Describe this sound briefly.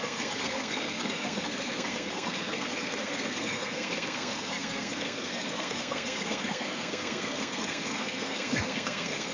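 Steady rushing of a stream or creek running.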